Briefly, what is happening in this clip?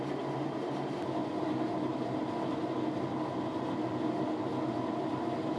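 Drum coffee roaster running: a steady mechanical rumble and rattle.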